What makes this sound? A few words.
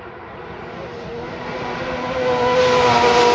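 racing motorcycle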